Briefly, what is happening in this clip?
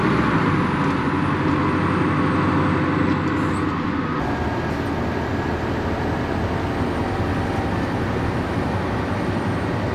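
Detroit Diesel Series 50 four-cylinder diesel engine of an Orion V transit bus, heard in several short recordings spliced together.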